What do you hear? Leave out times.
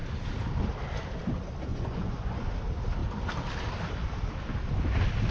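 Wind buffeting the microphone over sea water washing around a small boat.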